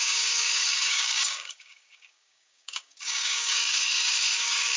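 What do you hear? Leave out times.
Bench drill press drilling out a pre-drilled hole in a 19 mm round iron bar: a steady motor whine over a hissing cutting noise.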